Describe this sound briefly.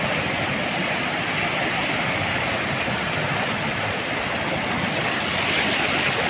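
Sea waves breaking and washing up a beach.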